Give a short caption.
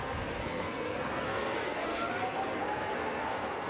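An Airbus A350-1000's twin Rolls-Royce Trent XWB turbofans at takeoff power on the takeoff roll.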